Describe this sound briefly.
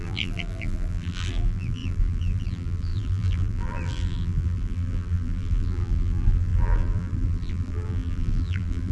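Eight-week-old pullets, Barred Plymouth Rocks among them, peeping: many short, high, falling chirps scattered through, with a few lower calls. A steady low rumble runs beneath.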